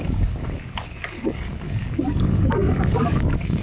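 Handlebar-mounted phone riding on a bicycle over paving slabs: wind buffeting the microphone with a steady rumble, and scattered knocks and rattles as the wheels cross the slab joints.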